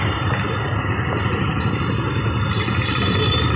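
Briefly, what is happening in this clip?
Small auto-rickshaw engine running steadily, heard from inside the open-sided cab, under a continuous hiss of rain and wet-road traffic.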